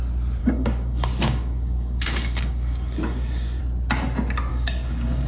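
Scattered light clicks and metallic scrapes of steel piano wire and hand tools being handled at a grand piano's tuning pins, as a new string is hooked into a tuning pin and a wooden-handled winding tool is set on it to coil the wire; the sharpest click comes a little over one and a half seconds in. A steady low hum runs underneath.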